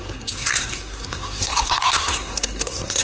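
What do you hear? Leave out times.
A person chewing hard ice, with a dense, irregular run of sharp cracking crunches as the ice breaks between the teeth.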